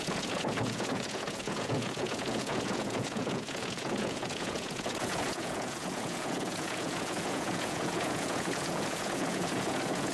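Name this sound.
hail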